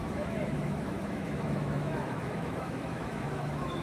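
Indistinct talking and a steady crowd hubbub echoing in a large indoor hall.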